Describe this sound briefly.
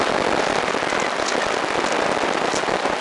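Onboard sound of an Easy Glider RC plane in flight: the electric motor and propeller give a steady high whine over a loud rush of air.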